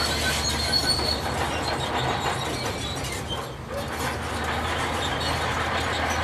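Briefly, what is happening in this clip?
Heavy earthmoving machinery working: a diesel engine running steadily under a wash of metal-on-metal clanking, with a high squeal that comes and goes.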